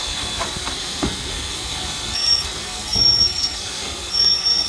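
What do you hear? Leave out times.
Steam-hauled passenger train rolling slowly on curved track, heard from a carriage window, with a steady hiss of steam.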